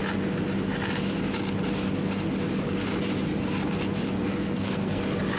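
Fingernail gently scraping a line of baked-on toner off a blade in a Brother colour laser toner cartridge: faint, soft scratches. A steady low hum runs underneath.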